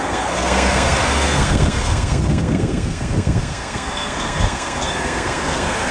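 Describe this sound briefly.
LNER express passenger train passing over the crossing at speed.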